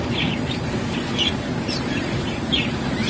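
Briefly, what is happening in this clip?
Budgerigars chirping in short, scattered calls over a steady low hum.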